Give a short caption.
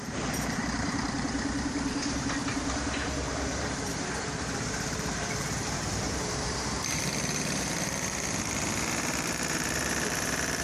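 Diesel engines of construction machinery (wheeled excavators and a loader) running steadily.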